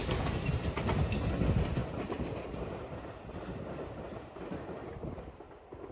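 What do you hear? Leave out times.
Electric multiple-unit train passing close by, rising as it approaches, with quick runs of wheel clacks over the rail joints at its loudest.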